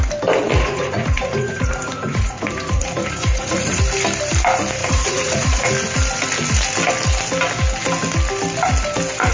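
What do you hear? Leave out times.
Cashew nuts and raisins sizzling as they fry in ghee in a nonstick frying pan, with a wooden spatula stirring and clicking against the pan.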